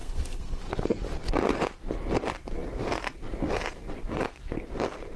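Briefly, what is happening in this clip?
Frozen matcha shaved ice being bitten and chewed off a spoon.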